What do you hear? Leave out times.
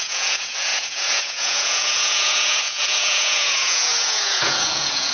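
Angle grinder with a cutting wheel slicing through 10 mm steel rod clamped in a vise, a loud steady hiss of cutting.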